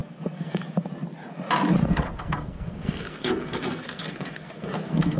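Clicks, knocks and rattles of handling on an aluminium jon boat deck as a caught crappie is put away. From about one and a half seconds in, clothing rustles and rubs against the microphone as the angler bends over.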